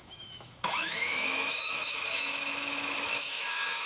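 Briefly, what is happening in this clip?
Ridgid circular saw cutting a 1/4-inch Nidacore honeycomb panel skinned with thin fiberglass, running steadily with a high whine.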